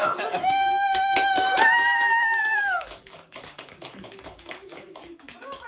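A long, high-pitched excited squeal held for about two seconds, stepping up in pitch partway, over a small group clapping; the squeal cuts off and the clapping and murmuring carry on more quietly.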